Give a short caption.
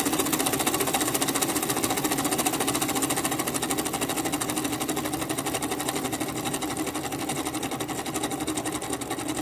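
Homemade single-acting oscillating (wobbler) engine running on compressed air, with a rapid, even beat of strokes and air puffs. It grows gradually quieter as the air is turned down to slow it.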